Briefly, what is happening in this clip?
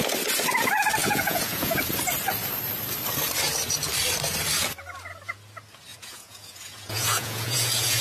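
Hand tools chipping and scraping into packed earth in a fast run of strikes.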